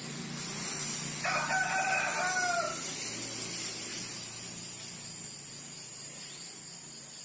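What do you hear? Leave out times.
A rooster crowing.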